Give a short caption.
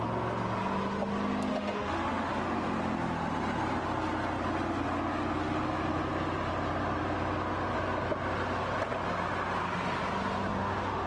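Manual Chevrolet Corvette C5's V8 engine accelerating hard through the gears.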